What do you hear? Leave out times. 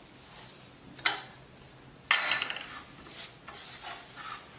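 A metal spoon clinking and scraping against a small glass bowl: several separate strikes, some with a short glassy ring.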